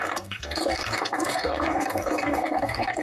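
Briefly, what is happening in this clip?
Water running from a miniature kitchen tap and splashing into a small stainless-steel sink as a little glass cup is rinsed and emptied.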